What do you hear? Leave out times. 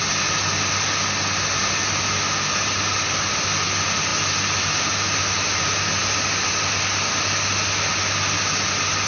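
A steady machine hum: a low drone with a fainter high whine above it, unchanging throughout.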